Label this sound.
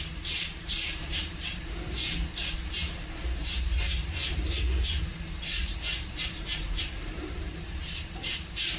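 safety razor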